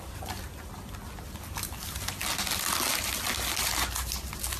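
Thin plastic snack bag crinkling and rustling as a hand rummages in it, starting about two seconds in as a run of small scattered crackles.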